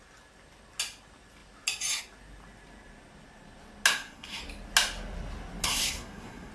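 Cutlery clinking against a dinner plate during a meal: about half a dozen short, light clinks, spread irregularly, the sharpest about three and a half and four and a half seconds in.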